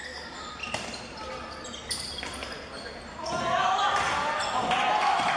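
A handball bouncing on a wooden sports-hall floor in a few sharp thuds, with shoe squeaks, all ringing in the large hall. From about three and a half seconds in, players and spectators shout loudly as play breaks forward.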